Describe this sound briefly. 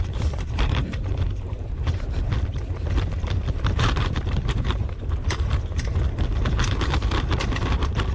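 Steady low rumble of movement along a dirt trail, with wind on the microphone and frequent irregular clicks and rattles, as two huskies pull the line.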